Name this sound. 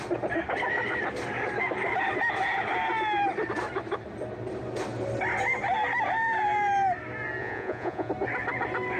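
rooster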